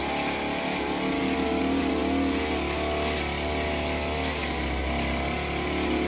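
Two-stroke 328-type backpack brush cutter engine running at high throttle while its blade cuts through tall grass and weeds, the pitch wavering slightly under the load of the cut.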